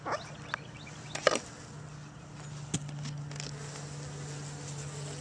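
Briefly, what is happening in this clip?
Honeybees buzzing in an opened hive.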